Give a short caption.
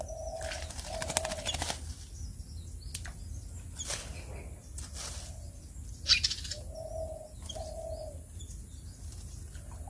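Common myna splashing and fluttering its wings in a birdbath in several bursts of water noise.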